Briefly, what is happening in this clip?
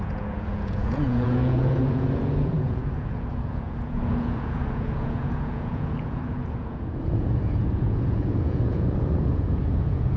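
A distant engine's steady drone.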